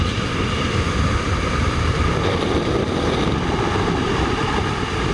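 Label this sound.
aircraft engine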